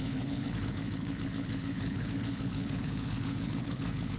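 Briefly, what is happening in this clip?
Turbocharged Subaru Impreza STI flat-four engine running at a steady, unchanging speed, without revving.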